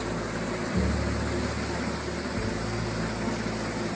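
Engine-driven pumpkin seed extraction machine running steadily, a continuous mechanical din whose low hum shifts a few times.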